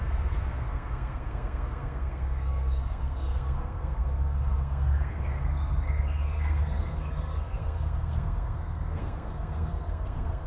all the mornings of the ... - apr 25 2013 thu
25 April 2013, ~07:00